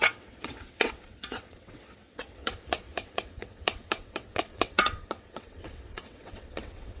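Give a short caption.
Vegetables being stirred in an aluminium pot, the utensil clicking and scraping against the pot in quick runs, over the sizzle of the vegetables frying in the dry pot.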